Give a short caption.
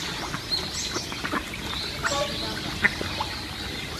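Mallard ducks quacking while feeding on a pond, with scattered short clicks and many brief, high bird chirps.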